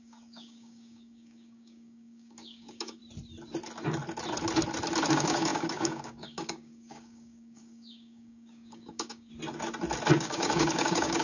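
Old black Gloria sewing machine stitching through fabric in two quick runs: the first starts about three and a half seconds in and lasts about three seconds, the second starts near the end.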